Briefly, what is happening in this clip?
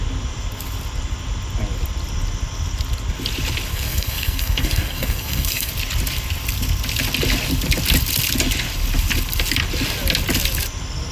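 Hands mixing chicken pieces coated in a wet spice-and-chili masala in a large wide pan.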